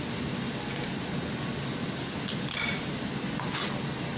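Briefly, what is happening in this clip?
A chef's knife tapping and clicking on a plastic cutting board a handful of times at irregular moments as garlic cloves are crushed and cut, over a steady low background hum.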